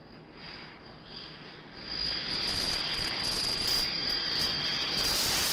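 T-2 Buckeye jet trainer on landing approach: its jet engine noise swells about one and a half seconds in to a loud, steady roar with a high whine, and the whine drops a little in pitch near the end as the jet passes.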